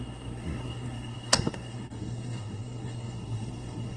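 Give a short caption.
Three sharp plastic clicks as wiring connectors are worked loose by hand on a refrigerator compressor, over a steady low hum.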